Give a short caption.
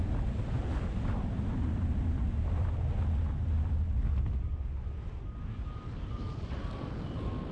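Wind rushing and buffeting the microphone of a camera mounted on a paraglider harness in flight: a strong low rumble that swells and eases with the gusts.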